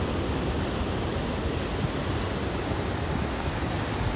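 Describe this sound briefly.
Storm-swell surf breaking and washing in below, a steady rush.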